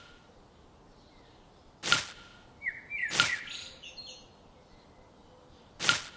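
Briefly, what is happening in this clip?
Sugarcane pieces being set down one at a time on a small wooden toy trolley.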